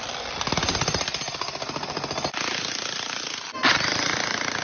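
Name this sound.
demolition hammer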